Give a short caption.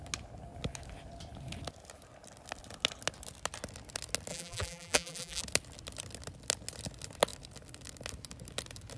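Wood fire crackling: a split-log Swedish torch burning.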